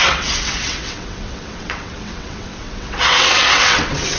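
Rotary cutter rolling along an acrylic ruler through a stack of five layers of quilting cotton on a cutting mat: one cutting stroke ends just after the start, and a second stroke of about a second comes near the end, each a noisy scrape.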